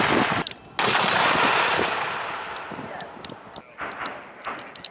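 Mortars firing: a loud blast at the start and a second one about a second in, each rolling away slowly, then two fainter booms near the end.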